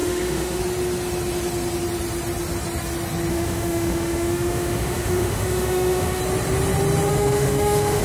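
Freight train hauled by diesel locomotives pulling along the station tracks. The engine note rises slowly in pitch and the sound grows louder, with a deeper rumble swelling near the end.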